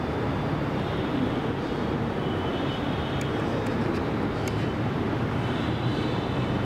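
A steady, even rumble and rush of mechanical noise, like a fan or machine running, with a few faint clicks a little past the middle.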